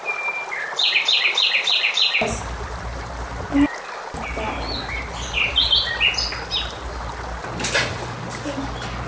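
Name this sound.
bird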